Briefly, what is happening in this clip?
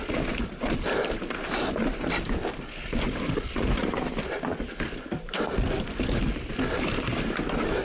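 Mountain bike riding over rough, rocky and loose trail: tyres crunching and clattering over rock and gravel, with frequent irregular knocks and rattles from the bike.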